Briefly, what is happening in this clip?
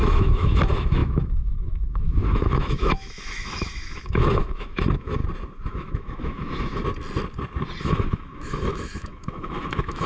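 Spinning fishing reel being cranked while the rod is jigged, its gears whirring, with knocks and scrapes as the rod and reel are handled.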